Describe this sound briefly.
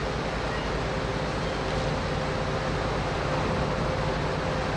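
A heavy vehicle's engine running steadily, with a constant low hum and no change in speed.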